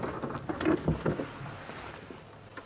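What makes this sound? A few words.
ambience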